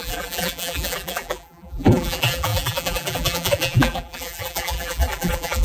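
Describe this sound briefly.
Wire whisk stirring thick pancake batter in a plastic bowl: fast, irregular clicking and ticking of the wires against the bowl.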